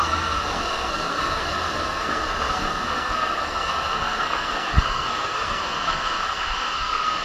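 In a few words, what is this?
running water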